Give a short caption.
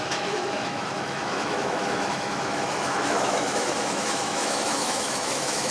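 Twin-turboprop airliner on its landing roll.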